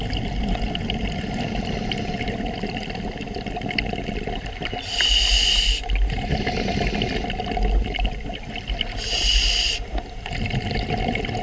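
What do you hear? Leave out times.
Scuba diver breathing through a regulator, heard through an underwater camera housing: four short high hisses of inhalation through the demand valve, with the longer low bubbling rumble of exhaled air between them.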